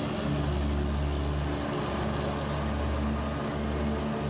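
Small diesel locomotive's engine running steadily and loudly at close range, pushing a passenger car into a timber-lined tunnel.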